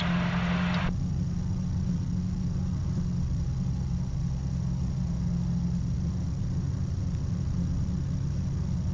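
Ikarus C42 microlight's engine and propeller running steadily, a constant drone. At the start a burst of hiss sits over the drone and cuts off sharply about a second in.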